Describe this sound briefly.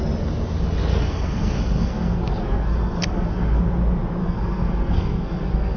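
Wind rumbling on a body-worn camera's microphone at the riverbank.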